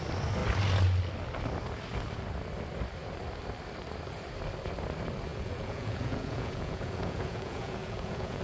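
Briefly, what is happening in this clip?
Motorbike riding along a paved road: its engine running steadily under wind and road noise on the bike-mounted microphone.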